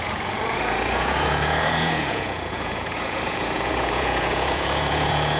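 Motorcycle engine running as it is ridden through town, with a steady low note that swells slightly twice, over road and wind noise.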